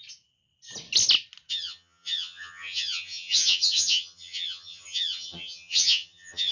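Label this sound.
prinia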